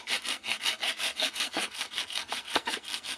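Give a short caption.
Curved hand pruning saw cutting through the green stems and roots of a freshly dug anting putri (Wrightia religiosa) plant. It goes in several bouts of quick back-and-forth strokes, with short pauses between them.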